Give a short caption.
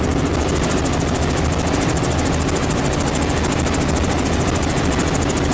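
Robinson R44 Astro helicopter in cruising flight, heard from inside the cabin: a steady, dense drone of the rotor and the six-cylinder piston engine, unchanging throughout.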